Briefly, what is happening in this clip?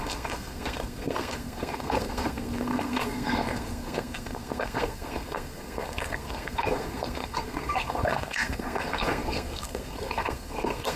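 Close-miked chewing and biting of sauced chicken wings: irregular crunches and wet mouth clicks.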